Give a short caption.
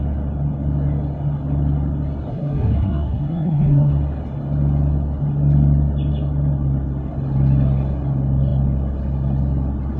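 Deep, steady diesel drone of a large container ship passing under way, wavering slightly in loudness.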